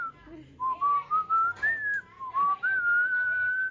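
A person whistling a tune: short notes stepping upward, then one long held note near the end.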